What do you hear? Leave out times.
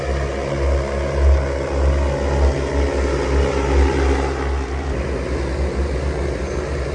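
Rotors of a large agricultural spraying drone running loud, a deep hum with a whine that rises and falls as the rotor speed changes during take-off and flight.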